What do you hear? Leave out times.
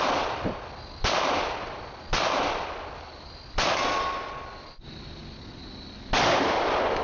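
Pistol shots at steel targets.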